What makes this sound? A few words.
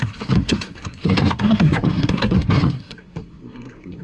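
boat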